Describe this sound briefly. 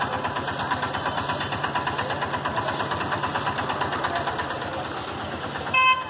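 Street traffic noise dominated by an auto-rickshaw engine idling close by with a rapid chugging pulse.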